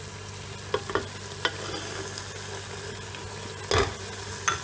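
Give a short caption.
Goat tripe frying in an aluminium pressure-cooker pot with a faint sizzle, while a black spoon stirs it and clicks and knocks against the pot.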